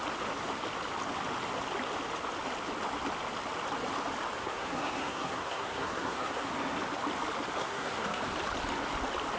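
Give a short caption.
Shallow river current running steadily over a riffle, an even babbling rush of water.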